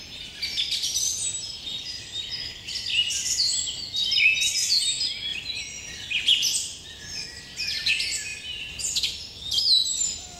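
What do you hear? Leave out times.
Many birds singing and chirping at once: a dense chorus of quick, high chirps and trills that overlaps without a break.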